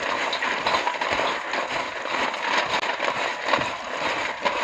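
Crisp deep-fried macaroni being mixed by hand in a stainless steel bowl: a continuous dry rattle and crunch of the pieces clattering against each other and the metal.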